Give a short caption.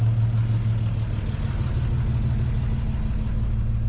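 The 1988 Toyota FJ62 Land Cruiser's 3F-E inline-six idles steadily.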